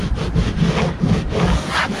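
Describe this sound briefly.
Damp cloth rag rubbing back and forth over a travel trailer's roof, a run of uneven scrubbing strokes as soap residue is wiped off.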